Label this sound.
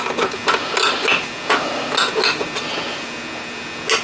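ratchet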